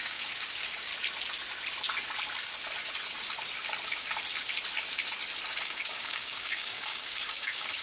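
Steady heavy rain falling, an even hiss dotted with many small drop splashes close by.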